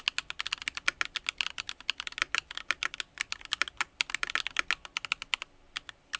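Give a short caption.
Typing on a KBDFans KBD75 V3.1 mechanical keyboard with lubed Everglide Dark Jade tactile switches, a brass plate and PBT cherry-profile keycaps: a steady stream of keystrokes.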